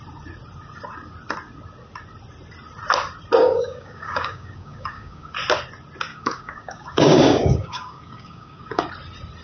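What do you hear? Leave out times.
Pages of a large hardcover book turning, with soft paper rustles and light taps.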